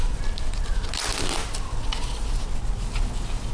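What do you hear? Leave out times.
Clear plastic wrapping crinkling as hands handle a freshly unwrapped water-filter cartridge, in two bursts.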